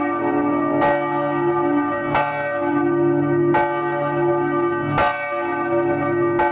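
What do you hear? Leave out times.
Church bells pealing.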